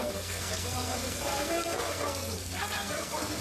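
Hilsa fish pieces and eggplant slices sizzling in oil on a large flat metal griddle, steady throughout, while a metal spatula is worked over them.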